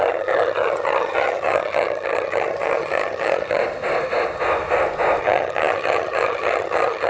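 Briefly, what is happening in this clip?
LGB 65001 American Steam sound unit in an LGB Forney model locomotive playing steady, even steam chuffing as the model runs.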